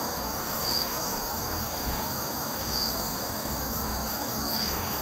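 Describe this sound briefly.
Field chorus of crickets and other insects trilling steadily.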